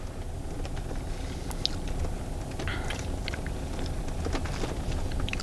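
A vehicle moving slowly along a village road, heard from on board: a steady low rumble of engine and tyres, with scattered small clicks and rattles.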